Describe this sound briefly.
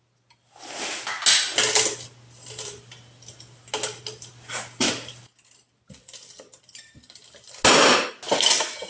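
Clattering and knocking of a pop-up toaster being handled and set down on a steel plate, with a screwdriver wedged into its lever, as metal and plastic clink and rattle.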